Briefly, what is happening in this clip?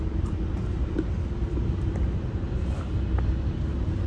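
Steady low rumble of street traffic, with a faint steady hum and a few light clicks.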